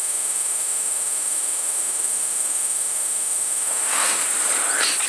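Steady high-pitched chorus of crickets, with a brief soft rustle about four seconds in.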